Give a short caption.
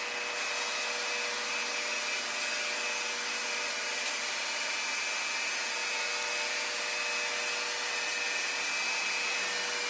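Precisionlap 48 lapping machine running: a steady mechanical hum with a held whining tone.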